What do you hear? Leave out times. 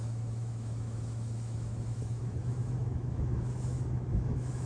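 Outboard motor of a rigid inflatable boat running under way, its steady engine note mixed with wind and water rushing past the hull.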